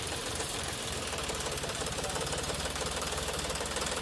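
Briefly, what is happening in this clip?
John Deere 5050 E tractor's three-cylinder diesel engine running at a steady speed.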